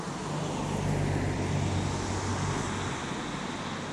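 Steady rain falling on wet pavement, with a passing vehicle's low hum swelling over the first second or so and fading toward the end.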